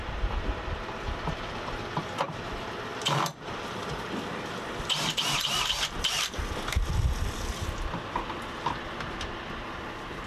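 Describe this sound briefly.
Cordless drill driving screws through a wooden cleat into a wooden shelf.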